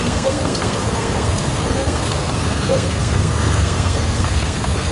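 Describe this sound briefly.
Steady outdoor background noise, an even rushing hiss like water or wind in foliage, with scattered faint ticks and small blips.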